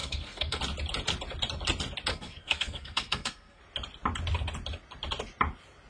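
Typing on a computer keyboard: a quick run of key clicks, a short break a little past halfway, then a second run ending in one sharper click.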